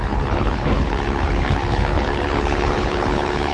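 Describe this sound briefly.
Twin-engine propeller plane taking off and passing close.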